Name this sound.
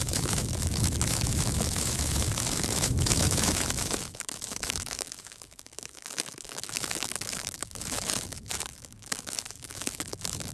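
wind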